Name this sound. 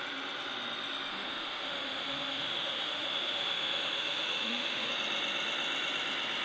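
RC truck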